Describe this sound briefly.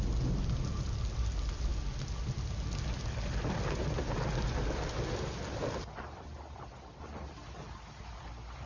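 Hurricane storm noise: heavy rain and wind over a deep, continuous rumble.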